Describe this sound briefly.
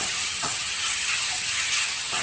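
Noodles and vegetables sizzling in oil in a granite-coated frying pan as they are stirred and tossed with a wooden spoon, a steady hiss with scattered knocks of the spoon against the pan.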